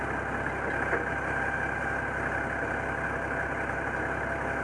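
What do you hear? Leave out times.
Four-wheel drive's engine idling steadily.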